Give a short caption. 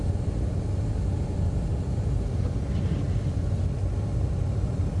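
Car cabin noise while driving on snow-covered roads: a steady low rumble of the engine and tyres, heard from inside the car.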